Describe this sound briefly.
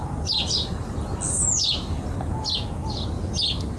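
Small songbirds chirping and singing over and over, in short high notes and quick downward-sweeping calls, over a low steady background rumble.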